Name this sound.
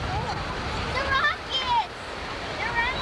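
wind noise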